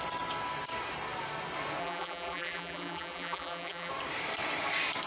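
Small steel parts of a single action revolver clicking and tapping as the trigger, its spring and the trigger screw are worked into the frame: a few scattered light clicks, the sharpest about a second in.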